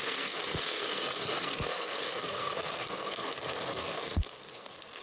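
Water poured in a steady stream into a stainless steel pot of hot coconut oil and whole spices, hissing and sizzling as it hits the oil. The pour stops about four and a half seconds in with a short knock, and faint crackling follows.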